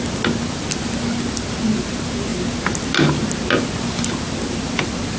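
A few faint, scattered clicks and small water splashes as a hand presses and moves an iPod touch lying under shallow water in a basin. The loudest click comes about three seconds in.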